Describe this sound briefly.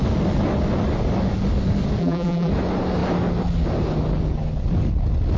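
Heavy wind rush over the camera at highway speed on a sport motorcycle, with the engine's steady drone underneath.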